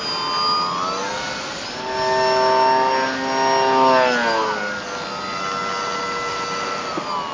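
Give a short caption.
Grayson Hobby GH2217-09 brushless motor spinning a 10x5 propeller on an RC foam-board plane in flight: a buzzing whine whose pitch rises and falls with the throttle.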